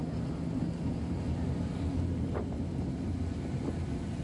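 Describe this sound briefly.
Narrow-gauge forest railway train running with a steady low rumble, a few light clicks over the track.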